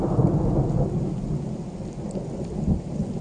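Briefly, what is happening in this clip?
Rolling thunder over falling rain. A long rumble fades.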